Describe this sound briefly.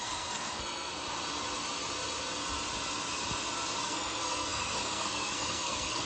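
Homemade band sawmill blade ripping lengthwise through a large teak log: a steady, dense sawing noise of the blade in the wood.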